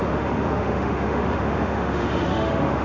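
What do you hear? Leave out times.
Steady city street traffic rumble.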